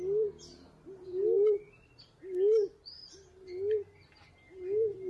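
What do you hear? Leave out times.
Recorded lure call of the punai walik fruit dove.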